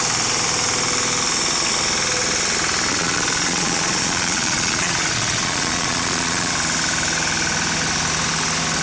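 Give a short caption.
Small engine of a DDW Mini Dumper 500DH running steadily as the machine drives and works its loading shovel, its pitch shifting slightly with the load.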